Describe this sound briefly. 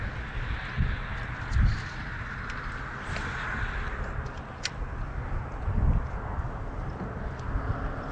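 Outdoor sound on a fishing kayak: wind rumbling on the microphone and water sloshing against the hull. Scattered light clicks and a few knocks come from rod and reel handling.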